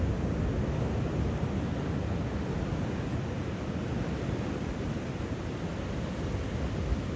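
Ocean surf: waves breaking and washing in close by, a steady rushing noise without pause.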